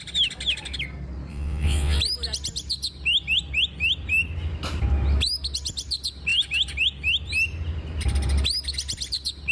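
Male green leafbird (cucak ijo) singing loudly in repeated phrases about every three seconds. Each phrase is a fast, very high rattle followed by a string of quick, sliding whistled notes.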